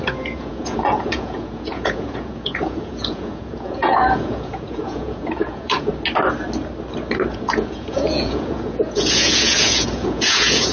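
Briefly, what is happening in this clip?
Pungsan dog eating dry kibble from a stainless steel bowl: irregular crunching, with kibble clicking against the metal bowl.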